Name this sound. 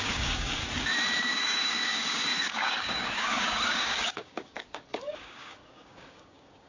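hose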